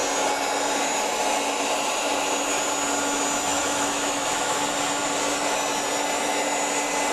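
Mixer grinder's universal motor, with its housing open, running steadily at speed with a continuous whine. Newly fitted carbon brushes let it spin smoothly, without sparking at the armature.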